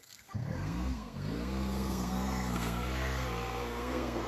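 Side-by-side UTV engine starting suddenly about half a second in, dipping briefly in pitch and then holding high, steady revs under load.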